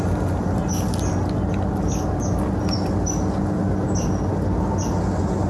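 Short, high chirps of a small bird, repeated irregularly a few times a second, over a steady low background hum.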